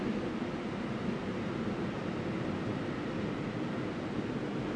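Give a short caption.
Freight train of car-carrier wagons rolling past.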